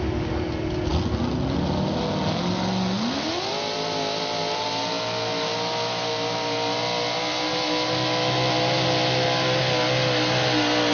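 Mini modified pulling tractor's engine running hard as it pulls the sled. Its pitch climbs steeply about three seconds in and holds high, sagging slightly and rising again near the end.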